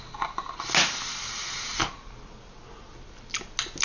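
A draw on a Squape atomizer fired on a DICODES Dani Extreme V2+ box mod: a sharp click about a second in, then about a second of steady hissing air and coil, ending with a softer click.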